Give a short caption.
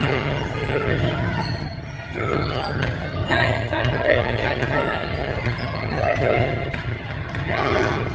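A basketball dribbling and bouncing on a hardwood gym floor during a game, with players' and spectators' voices and shouts throughout, echoing in a large gymnasium.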